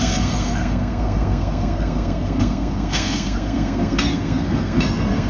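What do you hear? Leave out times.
Freight train horn sounding for the crossing.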